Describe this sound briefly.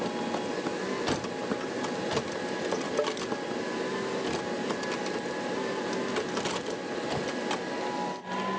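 CAT 308 mini excavator running and working, a steady engine and hydraulic drone with frequent clanks and knocks from the machine.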